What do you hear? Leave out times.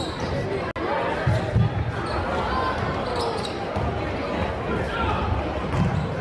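A basketball bouncing on a hardwood gym court amid the voices of players and spectators, echoing in a large gymnasium.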